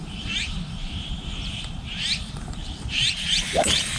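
Golf club striking a ball on a full swing: one sharp crack about four seconds in, the loudest sound. Birds chirp throughout.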